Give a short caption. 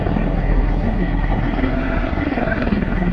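Bell Boeing V-22 Osprey tiltrotor running on the ground: a steady heavy rotor throb with a turbine whine over it.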